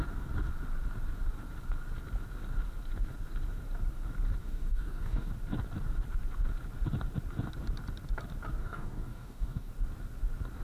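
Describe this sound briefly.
Mountain bike riding over loose gravel: tyres crunching and the bike rattling and knocking over the stones, with wind buffeting the camera microphone as a heavy low rumble. A thin steady high whine sits under it.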